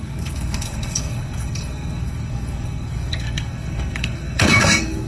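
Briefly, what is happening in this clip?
Water being drained from a glass jar of freshly churned butter into a stainless-steel kitchen sink, with dripping and small splashes.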